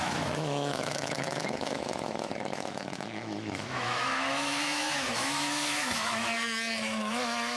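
Rally cars at high revs on a tarmac stage: the engine pitch climbs and drops sharply as the drivers shift gears and lift off the throttle. The sound changes about four seconds in, when the engine note becomes louder and steadier.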